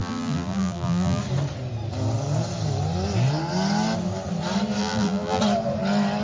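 Several stock car engines racing through a dirt-track bend, revving up and easing off with their notes rising and falling and crossing one another.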